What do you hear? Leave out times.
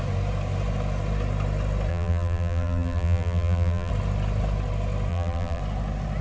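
Heavy diesel engine of earthmoving machinery running steadily with a deep, even drone.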